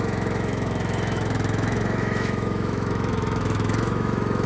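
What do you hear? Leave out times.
Massey Ferguson ride-on lawnmower's engine running steadily as it drives through mud.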